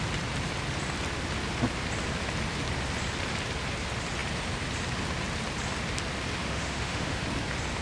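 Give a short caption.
Steady, even hiss of light rain falling on the ground and leaves.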